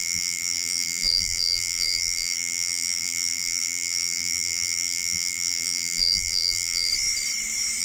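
Crickets and other night insects chirping steadily, a high ringing with a quick pulsing trill. A louder run of four short chirps sounds twice, about five seconds apart.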